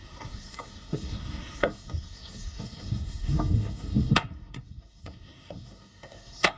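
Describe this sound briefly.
Scattered knocks, rustles and clicks of carpet pieces and tools being handled in a wooden box.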